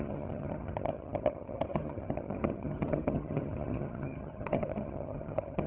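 Fireworks going off: a rapid, irregular run of sharp bangs and crackles, several a second.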